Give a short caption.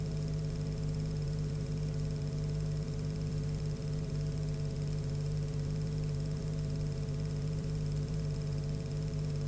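Steady electrical hum with a faint hiss, unchanging throughout; no sound of the fire or the fire engine is heard.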